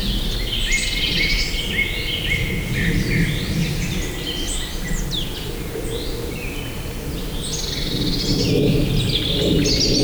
Soundscapes > Nature
250418 11h11 Gergueil Forest Ambience ORTF
Subject : Ambience of a Forrest area WWN from Gergueil. Date YMD : 2025 04 18 11h11 Location : Gergueil France. GPS = 47.24638526182666, 4.804916752904791 Hardware : Tascam FR-AV2, Rode NT5 in a ORTF configuration with WS8 windshield Weather : Half cloudy grey, half sunshine, a little chilly in a t-shirt but ok. (12°ish?) Little to no wind. Processing : Trimmed and Normalized in Audacity. Probably some fade in/out.
2025, 21410, april, Birds, Bourgogne-Franche-Comte, cote-dor, Countryside, Cte-dOr, Field-recording, Forest, FR-AV2, Gergueil, Nature, NT5, Peaceful, Rode, spring, Tascam